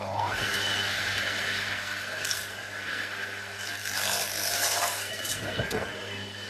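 Radial arm saw switched on: its motor and blade spin up about half a second in, the whine rising and then holding at a steady pitch, with a rougher stretch of noise around four to five seconds in as the blade trims the end of a wooden insert.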